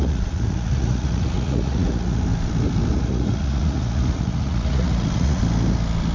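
Steady low hum of a running motor or engine, even and unchanging in pitch.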